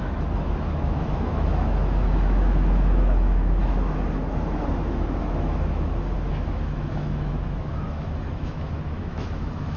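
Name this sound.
traffic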